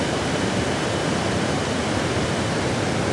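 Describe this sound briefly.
Steady rushing of a wide curtain waterfall, Fukiware Falls, pouring over a long rock ledge into a gorge at fairly low flow.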